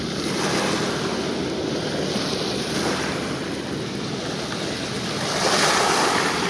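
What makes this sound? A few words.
waves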